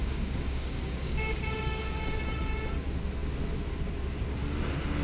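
A vehicle horn sounds once, a steady pitched honk held for about a second and a half, a little over half a second in. Under it is a steady low rumble and hiss.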